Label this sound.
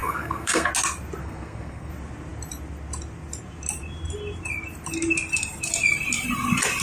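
socket wrench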